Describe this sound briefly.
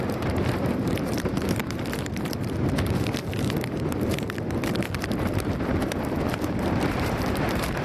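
Hurricane-force wind rushing and buffeting the microphone, with rain falling on the street.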